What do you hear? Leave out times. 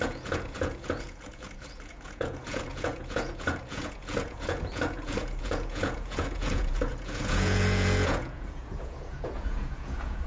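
Industrial sewing machine stitching a gathered seam slowly and evenly.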